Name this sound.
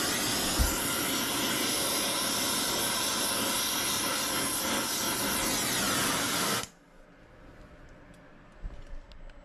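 torch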